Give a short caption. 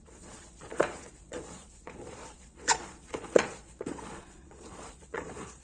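A hand squeezing and kneading chopped onion, parsley and tomato paste in a plastic bowl: irregular wet squishes and rustles.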